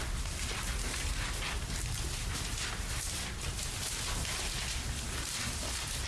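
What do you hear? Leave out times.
Bible pages rustling and being turned as a group looks up a passage: a steady, crackly rustle over a low rumble.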